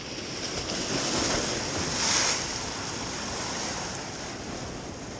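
Ocean surf washing against the rocks of a jetty, with wind buffeting the microphone; a wave swells a little louder about one to two seconds in.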